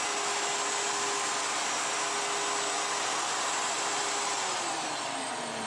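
Plunge router running steadily with a hissing, vacuum-like sound; near the end its pitch falls as it winds down after being switched off.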